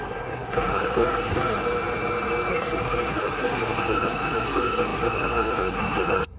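Stand mixer motor running with a steady whine while its flat beater churns dry bath bomb mixture in a stainless steel bowl. It gets louder about half a second in, then cuts off suddenly near the end as the mixer is switched off.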